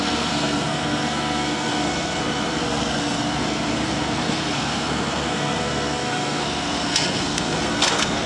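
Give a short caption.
Kubota D722 three-cylinder diesel of a Bobcat 323J compact excavator running at a steady speed, with a few sharp clicks or knocks over it.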